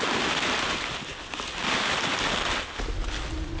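Footsteps crunching and rustling through thick dry leaf litter, in two swells with a few small clicks.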